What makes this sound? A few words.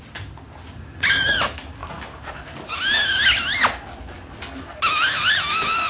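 dog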